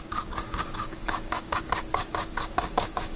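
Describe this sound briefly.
Paintbrush dry-brushing paint onto a hard plastic figure's gun: quick, repeated scratchy strokes of the nearly dry bristles rubbing over the raised edges.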